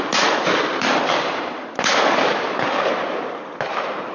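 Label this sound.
shotgun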